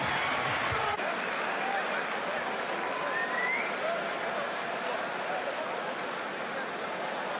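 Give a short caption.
Large stadium crowd cheering and applauding a rugby try.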